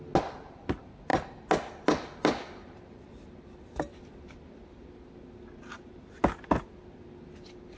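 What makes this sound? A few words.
hammer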